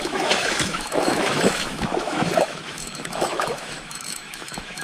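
Shallow lake water splashing and sloshing at the shore in a few irregular bursts, dying down near the end.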